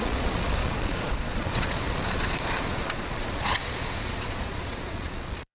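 Dense, noisy passage of a sped-up K-pop track over a steady deep bass, with a few sharp clicks. It cuts off suddenly about five and a half seconds in, as the track ends.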